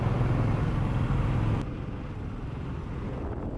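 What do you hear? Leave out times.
Motorcycle engine running on the move.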